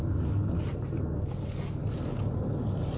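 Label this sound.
car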